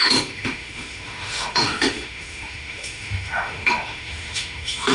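Metal spoons and chopsticks clinking and scraping against bowls while eating, a handful of separate clicks spread through the few seconds.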